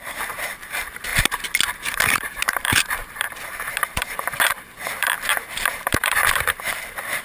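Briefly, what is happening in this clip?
Rustling, scraping and irregular sharp knocks from a dog-mounted camera as the dog runs through snow and brush, its paws crunching snow.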